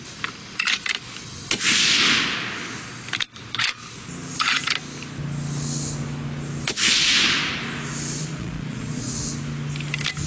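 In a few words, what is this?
rifle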